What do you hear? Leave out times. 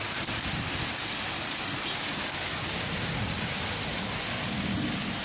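Steady rain falling and splashing on hard tiled ground, with many small drop ticks.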